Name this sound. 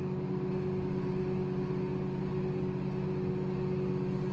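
sawmill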